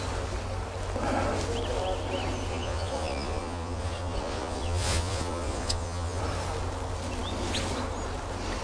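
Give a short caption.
Small birds chirping now and then over a faint outdoor background.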